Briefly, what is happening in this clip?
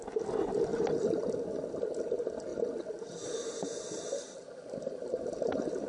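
Scuba diver breathing through a regulator underwater, heard muffled through the action camera's waterproof housing.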